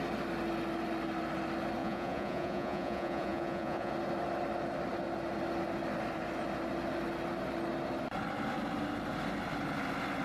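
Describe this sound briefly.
Diesel engine of a Thaco Forland dump truck running steadily, its tone shifting a few times.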